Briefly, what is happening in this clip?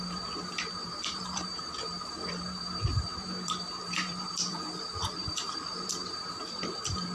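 Close-miked eating: wet chewing and mouth clicks as cucumber and rice are chewed, coming at irregular moments. A faint steady hum and high whine sit underneath.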